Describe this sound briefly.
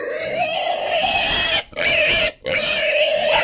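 Piglet squealing while held and lifted by hand, a high-pitched distress squeal at being handled.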